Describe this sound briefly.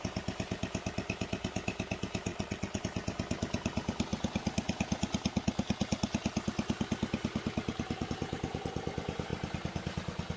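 Single-cylinder Briggs & Stratton Model 19 flathead engine of a 1960 Economy Jim Dandy garden tractor running steadily, with a rapid, even firing beat.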